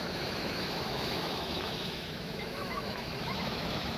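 Small ocean waves breaking and washing up the sand, a steady surf wash with wind rumbling on the microphone.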